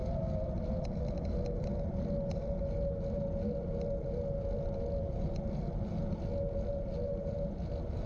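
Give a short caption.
Steady wind rumble on the camera microphone with a constant mid-pitched whine from the ride, moving at about 15 to 17 mph.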